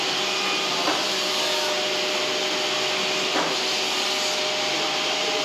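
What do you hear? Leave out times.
Semi-automatic auger powder filling machine running: a steady motor hum and whirr as the hopper's agitator and auger turn.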